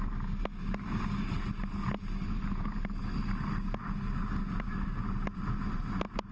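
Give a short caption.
Steady rumble of a mountain bike being ridden over rough, wet ground, heard from a camera mounted on the bike, with frequent short knocks and rattles from the bike and wind on the microphone.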